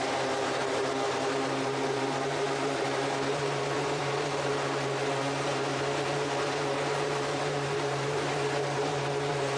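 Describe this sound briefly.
Superleague Formula car's V12 racing engine idling cold while warming up, at a raised idle of roughly 1,800 to 2,600 rpm.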